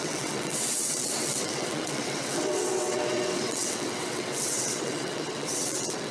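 NJ Transit commuter train passing, with the steady running noise of its cars on the rails. About halfway through, a horn chord of several notes sounds for about a second.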